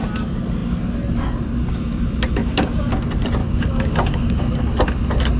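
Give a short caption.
Small clicks and taps of a screwdriver and the contactor's screws and wiring being handled as a replacement contactor is screwed into a heat pump's control panel.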